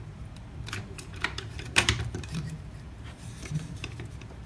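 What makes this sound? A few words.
drill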